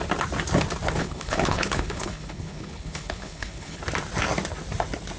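A cat's claws scratching and rustling on a hanging fabric shoe organizer as it climbs, in irregular bursts of crinkly clicks.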